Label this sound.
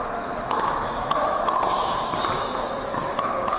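pickleball paddle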